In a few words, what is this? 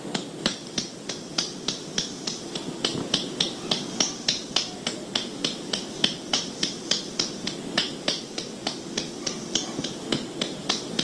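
back patting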